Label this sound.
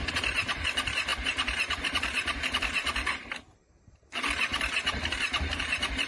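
motorcycle starter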